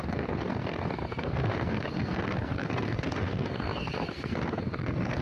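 Wind buffeting the microphone on a moving two-wheeler, loud and steady with gusty thumps throughout, over the rumble of riding on the road.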